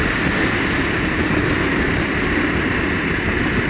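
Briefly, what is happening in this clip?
Motorcycle riding noise from a helmet-mounted camera.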